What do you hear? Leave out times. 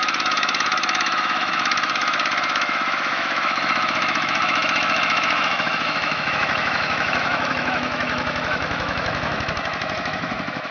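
Single-cylinder diesel engine of a two-wheel walking tractor running steadily under a heavy load, hauling a trailer stacked with rice sacks.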